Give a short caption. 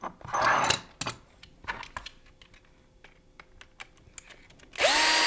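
Cordless drill driver backing out the screws of a Schlage deadbolt in three short runs, each with a steady motor whine that spins up and winds down.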